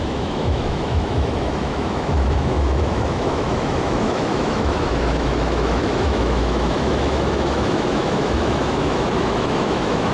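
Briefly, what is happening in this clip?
Steady rush of fast-flowing river water.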